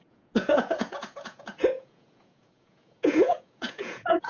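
A man and a woman laughing, in two bouts: one starting about half a second in, the other about three seconds in.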